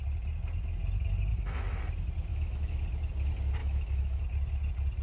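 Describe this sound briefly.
Chevrolet K5 Blazer's engine revving up and down in repeated bursts as it works through deep snow, its large mud tires spinning and churning snow.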